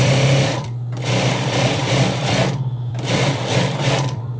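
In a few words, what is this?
sewing machine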